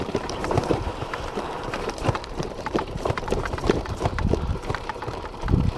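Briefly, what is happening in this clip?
Bicycle riding over a rough gravel track.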